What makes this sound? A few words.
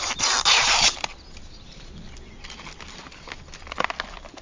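meal pouch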